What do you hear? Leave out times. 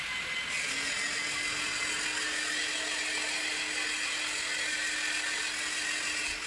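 Steady hiss of an electric welding arc on a steel vessel nozzle.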